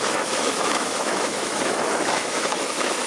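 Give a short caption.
Wind buffeting the camera microphone during a fast descent, mixed with the scrape of edges on hard-packed groomed snow, swelling and easing with the turns and dipping briefly a few times.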